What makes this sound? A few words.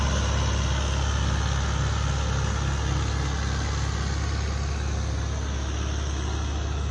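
tractor engine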